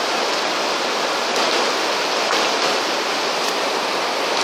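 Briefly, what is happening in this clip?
Fast mountain river rushing over rocks, a steady, loud rush of whitewater.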